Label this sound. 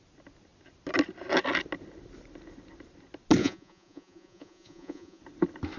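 shotgun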